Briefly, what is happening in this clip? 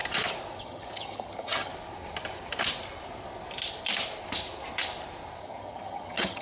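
A run of sharp, irregular knocks, about fifteen of them.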